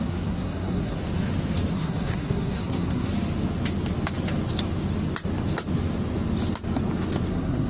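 Steady low hum of a car cabin with the engine running, with scattered light clicks and crackles of clear plastic food containers and lids being handled.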